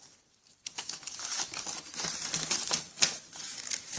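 A cut, folded sheet of paper rustling and crackling in quick irregular bursts as it is opened out and smoothed flat by hand, starting about a second in.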